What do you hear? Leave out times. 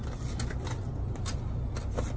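Hand-assembly noises on a Weber Genesis II LX gas grill: scattered clicks, knocks and scrapes of metal parts being handled and fitted.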